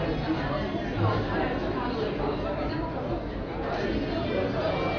Old Town, Klausenburg, Rumänien - Cluj - Napoca - Restaurant Camino
Inside the crowded restaurant Camino on a saturday evening. The sound and atmosphere of the central cavern of the building.
soundmap Cluj- topographic field recordings and social ambiences
Cluj-Napoca, Romania